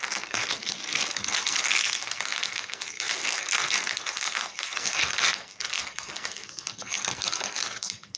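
Clear plastic bag crinkling as hands handle and open it, a dense crackle that starts abruptly, is loudest in the first few seconds and thins out near the end.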